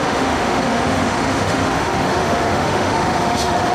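Chip conveyor of an Okuma LB25 CNC lathe running steadily, a continuous mechanical running noise with a constant hum.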